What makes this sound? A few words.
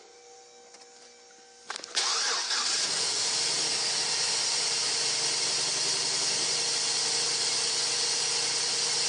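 truck engine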